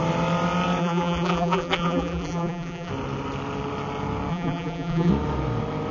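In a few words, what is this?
car engine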